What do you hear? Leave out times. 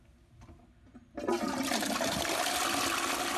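Toilet flushing.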